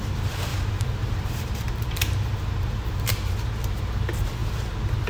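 A few faint sharp snaps and light rustling as jute mallow (saluyot) leaves are plucked from their stems and dropped into a plastic colander, over a steady low rumble.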